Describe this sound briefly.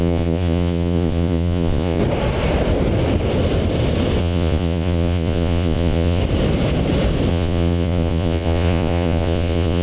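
Loud, steady wind rush buffeting the microphone of a camera carried by an inline speed skater rolling down an asphalt road at speed.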